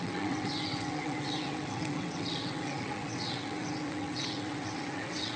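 A bird calling over and over: a short, high, falling note about once a second, over a steady low hum.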